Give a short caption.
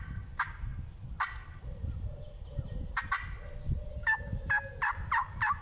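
Turkey yelps: a few separate notes.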